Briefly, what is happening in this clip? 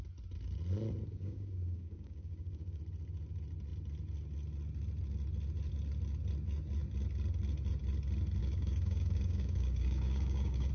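2008 Corvette C6 Z06's LS7 V8, fitted with LG headers and an Akrapovic titanium exhaust, starts up with a quick flare in revs and settles into a loud, lumpy idle.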